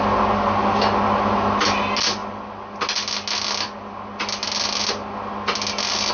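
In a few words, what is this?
welder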